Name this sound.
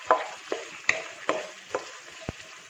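frying pan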